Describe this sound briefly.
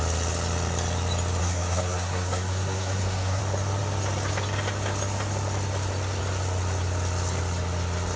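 Caterpillar D7R Series 2 bulldozer's diesel engine running hard with a steady low drone as it pushes dirt piles.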